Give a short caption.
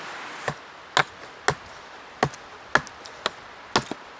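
Hatchet chopping a stick of green wood.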